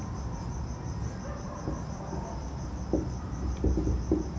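An insect chirping in a steady, evenly pulsed high trill, with a few faint scratches of a marker writing on a whiteboard.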